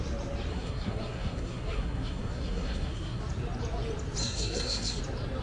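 Small birds chirping over and over, with a brief denser, louder run of chirps near the end, over a steady low outdoor rumble.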